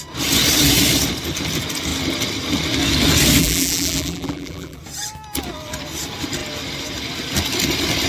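Tamiya Knight Hauler RC semi truck driving, heard from on its chassis: the motor and drivetrain run in surges as the throttle is worked, with hard drift tyres sliding on a smooth floor.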